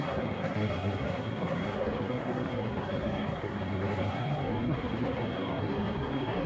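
Light rail tram running along street track, a steady rumble with a faint steady whine over it.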